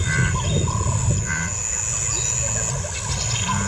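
Savanna wildlife ambience: a low rumble under a few short chirping calls, with a steady thin high-pitched hum.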